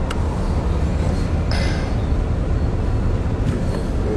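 Steady low rumble of a car heard from inside the cabin, with a short hiss about two seconds in.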